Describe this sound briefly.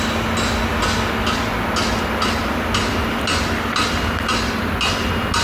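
New Holland CX combine harvester with an eight-row Geringhoff corn header running while harvesting maize: a steady low engine rumble.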